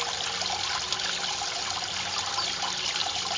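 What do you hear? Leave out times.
Water from a small garden waterfall trickling steadily over stone ledges.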